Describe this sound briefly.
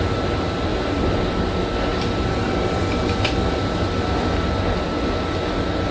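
Interior running sound of a Kintetsu 1420 series VVVF-inverter electric train under way: a steady rumble of wheels on rail.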